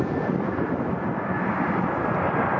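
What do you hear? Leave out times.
Jet airliner engines passing: a steady, loud rushing noise with a faint whine that slowly falls in pitch.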